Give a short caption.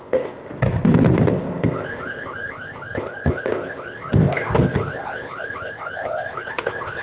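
Aerial fireworks shells bursting with loud bangs.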